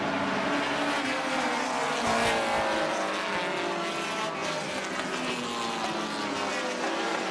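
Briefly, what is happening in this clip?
A pack of four-cylinder dash-series stock cars racing on a paved oval, engines held at high revs.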